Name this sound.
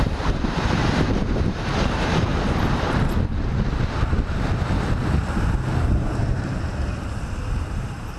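motorcycle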